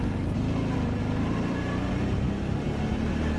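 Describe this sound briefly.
Arctic Cat 650 V-Twin ATV on the move, its V-twin engine running under throttle with wind and tyre noise.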